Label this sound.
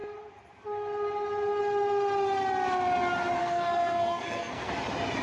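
train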